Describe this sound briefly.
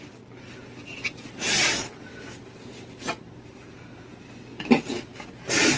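Hands sliding and smoothing a sheet of printed fabric over a Telecaster body on a table: soft rustling and rubbing.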